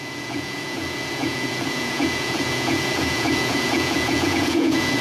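FlashForge dual-extruder FDM 3D printer running a print: its stepper motors buzz in quick, shifting patterns as the print head moves, over a steady high whine. It fades in over the first couple of seconds, with a briefly louder buzz near the end.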